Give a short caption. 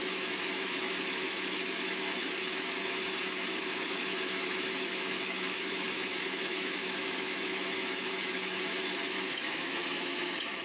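Lifelong mixer grinder motor switched on, with a brief burst.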